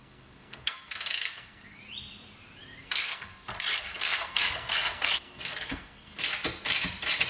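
Socket ratchet with a 17 mm socket loosening a nut on a rear suspension arm, its pawl clicking in quick runs of strokes: a short run about a second in, then repeated runs of several clicks a second from about three seconds in.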